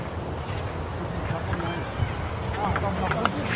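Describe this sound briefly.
Table tennis ball clicking off bats and an outdoor table in a rally.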